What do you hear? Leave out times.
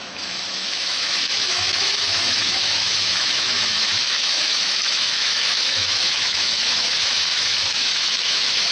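Sliced pork tongue frying in hot oil in a wok.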